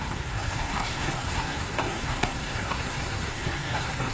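Soy-sauce and calamansi braising liquid bubbling faintly at a boil in a frying pan, with a few soft taps of a wooden spatula as the pork chops are stirred.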